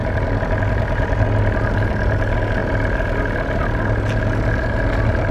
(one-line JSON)
{"title": "Nea Fokea, Chalkidiki, Greece - wharf", "date": "2014-08-05 20:39:00", "description": "Wharf (Nea Fokea Chalkidiki)", "latitude": "40.13", "longitude": "23.40", "altitude": "4", "timezone": "Europe/Athens"}